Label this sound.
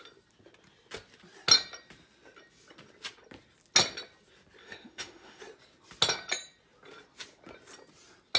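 dumbbell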